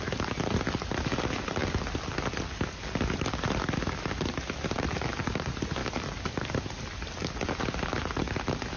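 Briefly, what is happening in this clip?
Heavy rain pouring steadily, with a dense patter of individual drops hitting close by.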